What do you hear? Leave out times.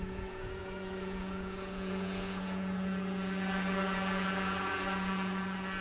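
OMP M2 micro RC helicopter hovering at a governed head speed, its twin direct-drive brushless motors and rotors giving a steady hum with a whine above it that wavers slightly. The owner believes the direct-drive tail motor, on BLHeli_32 ESCs, can be heard working a little harder in this setup.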